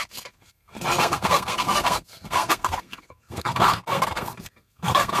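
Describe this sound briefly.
Hand panel saw cutting through a wooden strip held on a bench hook.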